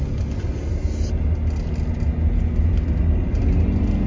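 Car engine pulling up a steep hill, a steady low rumble mixed with road and tyre noise, heard from inside the cabin.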